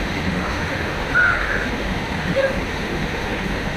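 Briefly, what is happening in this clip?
A few short bird calls over a steady faint outdoor background hiss.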